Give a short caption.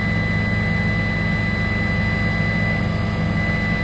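A steady, unchanging drone: a low hum under a thin high whine, with a faint hiss. It runs on without any break or change.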